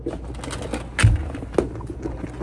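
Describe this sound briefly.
Handling noises from a leather handbag with a chain strap being picked up and put on a shoulder: scattered knocks, taps and rustling.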